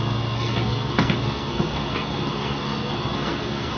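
Steady mechanical hum, with a strong low tone that drops out about one and a half seconds in, and a few faint knocks.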